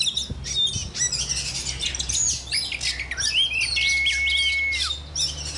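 Many caged songbirds calling at once: quick chirps, squawks and rising and falling whistles overlapping, with one long level whistle held for about a second, four seconds in. A low steady hum runs underneath.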